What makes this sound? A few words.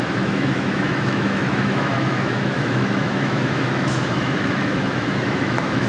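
subway train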